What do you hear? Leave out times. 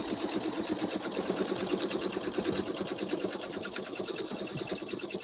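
Pfaff sewing machine stitching fast during free-motion quilting, the needle going up and down in a rapid rattle.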